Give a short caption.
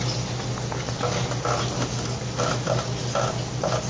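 Water dripping from a kitchen faucet onto a wet stainless steel sink.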